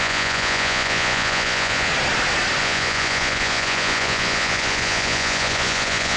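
Electric angle grinder running loud and steady at full speed, its disc then cutting into a steel shelving upright in the second half.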